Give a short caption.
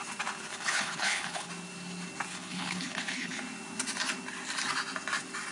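Paper pages of a softcover photo book being turned by hand, rustling and flicking in several short spells, over a faint steady hum.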